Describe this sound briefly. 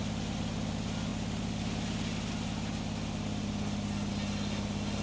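Circular sawmill running, its big blade sawing through a log as the carriage feeds it, over the steady drone of the mill's drive.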